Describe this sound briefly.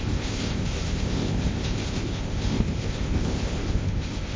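A vehicle driving through a heavy downpour.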